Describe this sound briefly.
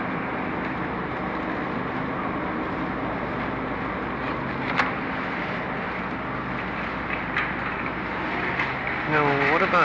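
Steady supermarket background: a constant low hum from refrigerated display cases under a continuous rushing noise. Faint voices can be heard in the distance.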